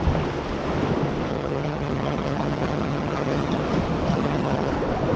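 Sea waves washing against a rocky shore, with wind buffeting the microphone in a steady rush.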